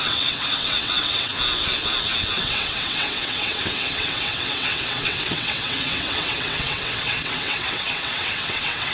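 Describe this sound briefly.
Fuel pump running steadily as it sucks gasoline back out of an RC helicopter's tank through the secondary clunk line into a fuel can.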